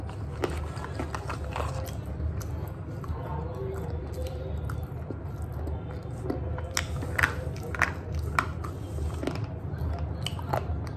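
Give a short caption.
Slate pencils being bitten and chewed: sharp crunches scattered throughout.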